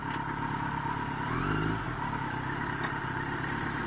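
Motorcycle engine idling, heard through a microphone inside the rider's helmet, with a brief deeper swell about halfway through.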